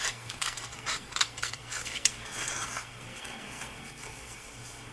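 Small scissors snipping through a thin old book page: a faint run of quick little clicks, thinning out about halfway through.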